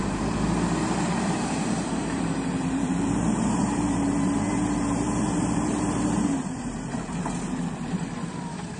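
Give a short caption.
JCB backhoe loader's diesel engine running under load as it works the front bucket in soil, its speed dropping and rising again several times.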